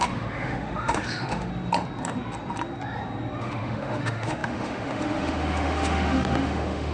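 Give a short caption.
Old exhaust manifold gasket residue being scraped off the cylinder head's exhaust-port face with a small metal tool: irregular scratches and sharp clicks of metal on metal, over a low steady hum.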